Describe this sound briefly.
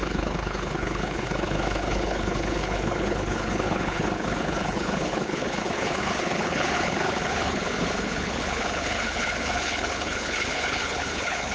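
Medical helicopter approaching and descending toward its pad. Its rotor beat and turbine whine grow steadily louder, with high whining tones that slowly bend in pitch as it comes nearer.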